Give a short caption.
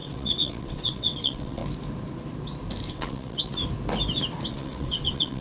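Silver Laced Wyandotte chicks peeping softly: short, high peeps in quick twos and threes, scattered all through.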